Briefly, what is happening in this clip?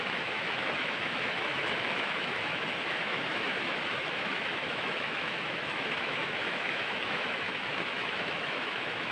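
Steady, even rushing noise like falling rain.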